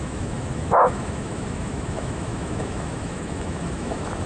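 A single short bark from a Groenendael Belgian Shepherd dog about a second in, over a faint steady high hiss of night insects.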